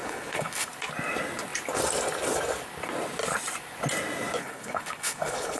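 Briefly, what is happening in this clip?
Chopsticks and a plastic noodle bowl knocking and clicking together, with scattered irregular taps and light scraping.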